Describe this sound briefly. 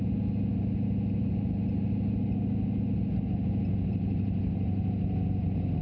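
Formula Offroad buggy engine heard from inside the cockpit, running steadily at low revs.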